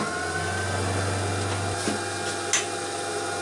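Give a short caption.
A few faint clicks.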